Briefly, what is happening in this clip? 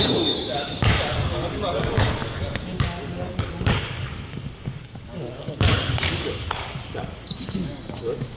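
Basketball being dribbled on a hardwood gym floor, with indistinct voices of people in the gym.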